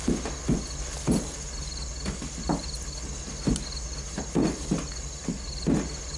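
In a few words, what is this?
trunk thumping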